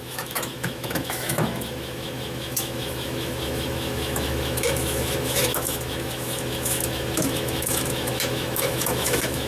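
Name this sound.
tongs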